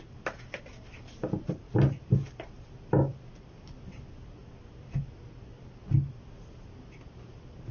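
A deck of tarot cards being shuffled by hand, then tapped and set down on a velvet-covered table: scattered soft card flicks and taps, the sharpest about two and a half seconds in.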